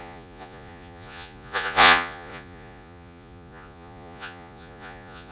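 AAA batteries being pressed into a small plastic pocket radio's battery compartment: light plastic clicks and handling noise, with one sharp snap about one and a half seconds in.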